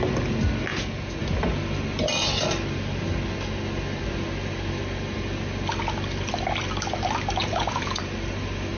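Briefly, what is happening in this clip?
Metal ladle clinking and tapping against a stainless steel pot while stirring dark soy-based noodle sauce, with some liquid sloshing. The clinks come in scattered groups.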